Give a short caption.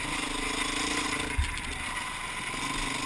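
Enduro trail motorcycle engine running as the bike is ridden over a rough track, heard from a helmet-mounted camera, its note stepping up and down with throttle and gears over a haze of wind and tyre noise.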